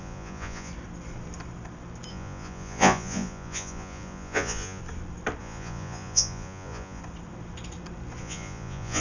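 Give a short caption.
Scattered faint clicks and a few sharper knocks over a low, steady hum.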